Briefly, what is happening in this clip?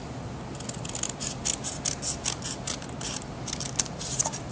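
Scissors snipping through a thin strip of paper.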